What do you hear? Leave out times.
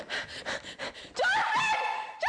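A person panting hard and fast in panic.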